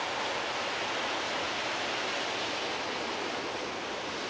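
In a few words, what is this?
river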